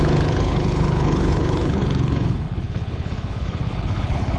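Mud Skipper 7.5 hp surface-drive mud motor, a single-cylinder four-stroke Hemi engine, running steadily under load as it pushes a jon boat along at about 8 mph. About two and a half seconds in, the engine sound drops in level and turns more pulsing.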